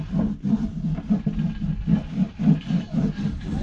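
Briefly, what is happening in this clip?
A hand rubbing flour on a round wire-mesh sieve.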